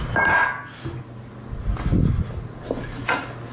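A metal kitchen pan knocks once with a short ringing clank, followed by quieter handling and rustling noises and a light click.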